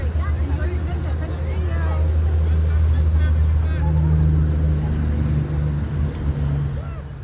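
Wind buffeting the microphone, a low rumble that swells midway and eases near the end, with faint distant shouting voices over it.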